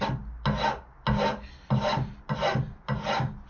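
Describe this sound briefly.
A regular hand file rasping back and forth across the edges of a small wooden block.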